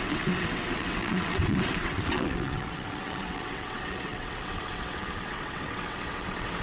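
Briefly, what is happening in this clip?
John Deere 3046R compact tractor's three-cylinder diesel engine running steadily as the tractor grades a dirt yard.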